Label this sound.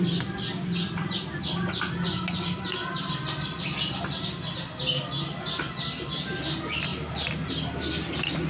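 bird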